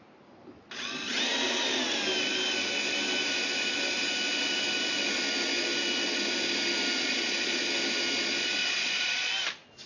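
Cordless DeWalt drill boring into a boat's transom. It spins up about half a second in, dips slightly in pitch, then runs at a steady high whine for about eight seconds before stopping, with a brief rattle just after.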